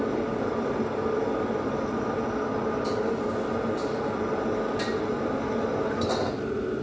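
Steady roar of a commercial wok range's gas burners and the extractor hood fan above it. A few light metal clinks of woks and utensils come through in the second half.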